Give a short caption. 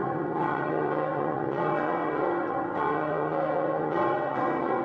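Full peal of the Marienkirche's swinging bronze church bells, tuned B, C♯, D♯ and F♯ with a small high F bell. Their strokes overlap into a continuous, irregular mesh of ringing tones.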